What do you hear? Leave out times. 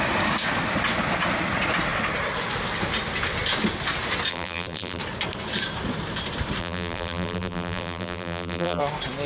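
A large railroad service truck's engine running as it drives through a shallow stream crossing, with water rushing and splashing around its tyres.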